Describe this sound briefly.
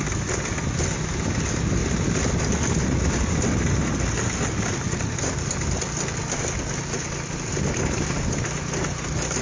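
Wind rushing over a phone microphone while riding a motorbike along a dirt track, a steady rushing noise over the engine's low running.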